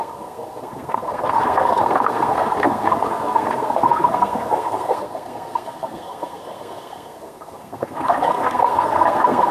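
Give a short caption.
Scuba regulator exhaust heard underwater close to the microphone.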